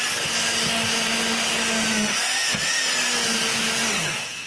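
Commercial immersion blender (burr mixer) running in a pot of artichoke bisque, a steady motor whine. Its pitch drops briefly a little past halfway and then recovers. Near the end the pitch falls and the sound dies away as the motor slows.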